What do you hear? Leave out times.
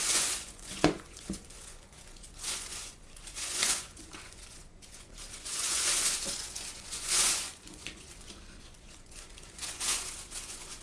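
Thin plastic roasting bag crinkling and rustling as it is handled and raw chicken pieces are dropped into it, in irregular bursts with small clicks.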